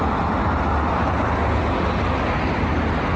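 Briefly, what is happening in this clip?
City street traffic with a LiAZ 5292.22 city bus pulling in close to the stop, its compressed-natural-gas MAN engine rumbling low under the road noise.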